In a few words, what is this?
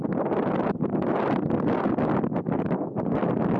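wind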